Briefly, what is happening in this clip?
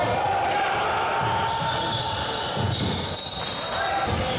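Basketball game on a hardwood gym floor: the ball bouncing again and again and sneakers squeaking in short high chirps, with echo from the large hall.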